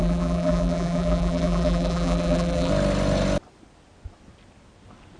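Small boat's outboard motor running steadily at a constant speed, then cutting off abruptly about three and a half seconds in, leaving only faint background sound with a small knock.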